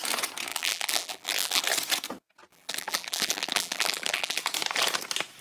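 Shiny thick plastic blind bag crinkling as it is cut open with scissors and handled, with a brief pause about halfway through, and the clear plastic packs inside pulled out.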